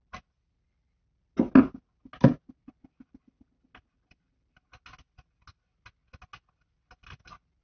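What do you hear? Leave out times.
Sheet-metal casing of a CD/DVD drive being pressed and worked apart by hand.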